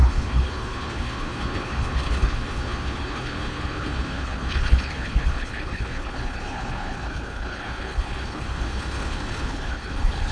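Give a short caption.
Go-kart engine running at racing pace, its pitch rising as it accelerates and dropping off into the corners, over and over, with a steady low rumble underneath.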